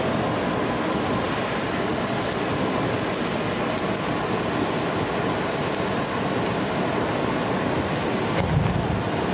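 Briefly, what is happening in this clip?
Several tezutsu hanabi, handheld bamboo-tube fireworks, spraying at once, a loud steady rushing hiss.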